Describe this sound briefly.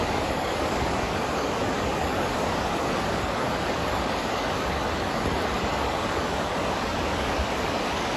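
River water rushing over rocks and through shallow rapids: a steady, even rush that does not change.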